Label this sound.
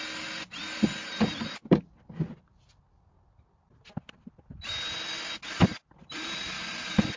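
cordless drill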